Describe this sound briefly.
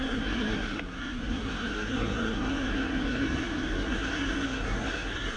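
2006 Suzuki RM-Z250's single-cylinder four-stroke engine pulling hard on a dirt track, its pitch climbing under throttle and dropping sharply at each gear change, several times over. A steady rush of wind noise lies under the engine.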